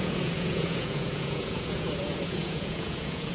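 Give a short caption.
Steady low rumble of road traffic crossing the concrete bridge overhead.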